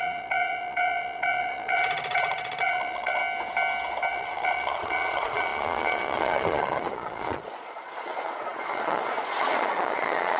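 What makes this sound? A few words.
train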